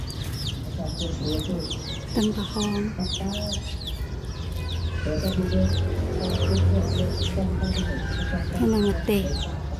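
Chickens clucking: a hen's lower clucks come a few times, over a steady stream of rapid, high, downward chirps like chicks peeping.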